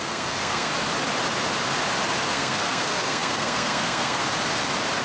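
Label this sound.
ambient noise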